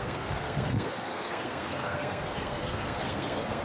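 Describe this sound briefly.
Steady outdoor background noise with small birds chirping now and then, including a few quick high twittering calls that slide downward.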